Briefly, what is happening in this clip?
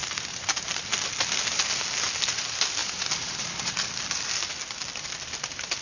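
Blizzard: wind-driven snow giving a steady hiss full of tiny crackling ticks, with a faint low rumble of wind underneath.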